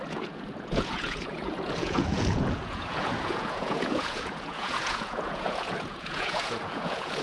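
Sea water sloshing and splashing in irregular swishes, about one a second, with wind rumbling on the microphone.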